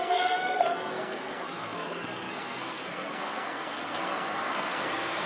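Marcopolo Torino city bus on a Volkswagen 17.260 chassis driving past and turning, its engine running over street traffic noise, with a brief steady high tone in the first second.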